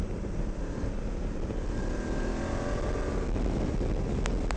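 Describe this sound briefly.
Honda Africa Twin DCT's parallel-twin engine running on the road under load, its pitch rising and falling several times as the bike accelerates and changes gear, over a steady rush of wind on the microphone.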